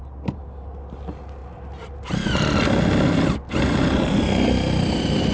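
Power drill driving a self-tapping screw down through a satellite dish's base plate into the plate beneath. The motor whines up and runs under load, pauses briefly, runs again for about two seconds, then gives a short final burst.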